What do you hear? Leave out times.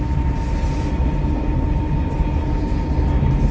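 Inside an electric passenger train running at speed: a steady low rumble from the running gear with a constant humming tone on top.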